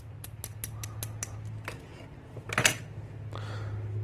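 Small metal lock parts being handled in the fingers: light irregular clicks and ticks from a pinned lock plug and its key during the first two seconds, then one louder, brief scrape a little before three seconds.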